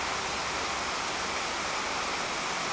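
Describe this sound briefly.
Heavy rain falling steadily on floodwater and trees: an even hiss that neither builds nor fades.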